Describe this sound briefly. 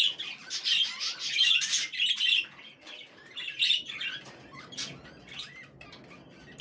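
Budgerigars chirping and chattering while they feed.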